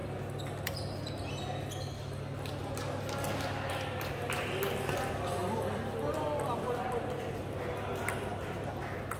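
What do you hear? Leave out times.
Table tennis ball clicking off bats and table during rallies, in short sharp ticks, with background voices and a steady low hum in the hall.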